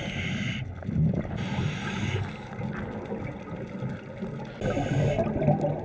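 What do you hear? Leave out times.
Scuba regulator breathing recorded underwater.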